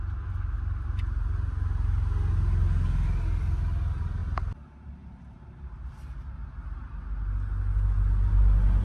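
Low rumble of road vehicles passing the cab, swelling and fading. A sharp click about four and a half seconds in, then the rumble drops away suddenly before building again to a peak near the end.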